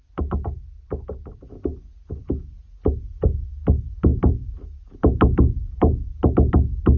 Utena, Lithuania, woodpecker work session
cold sunny day. about -15 degrees of Celcius. a pair of contact mics on dead pine tree. the woodpecker fly on, works, fly out.